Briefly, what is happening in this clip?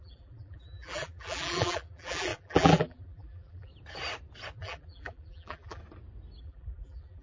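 Cordless drill-driver run in short trigger bursts, tightening the hose clamps on the car's air intake.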